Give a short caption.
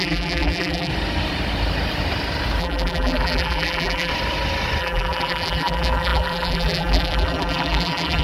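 Kia Bongo III truck's engine idling steadily, gradually growing louder.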